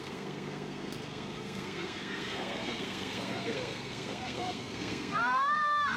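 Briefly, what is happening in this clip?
Tow boat's motor running steadily under a rush of wind and water, with distant calls from the tube riders.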